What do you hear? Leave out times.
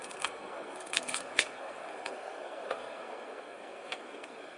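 A knife cutting and shaving a stick of sugar cane by hand.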